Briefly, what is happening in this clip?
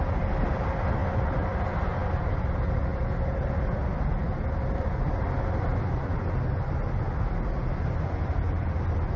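Steady running noise of a semi truck's diesel engine: a deep rumble with a constant mid-pitched hum over it, unchanging throughout.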